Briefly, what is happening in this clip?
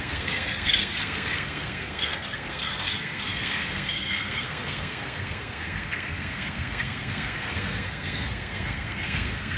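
Coal hopper cars of a freight train rolling past close by: a steady rumble and rattle of steel wheels on the rails.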